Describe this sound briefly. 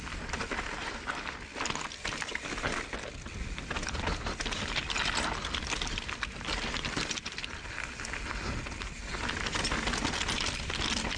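Mountain bike riding down a loose slate scree trail: tyres crunching and skittering over broken slate, with the bike clattering and rattling over the rocks in quick, uneven knocks and a steady low rumble underneath.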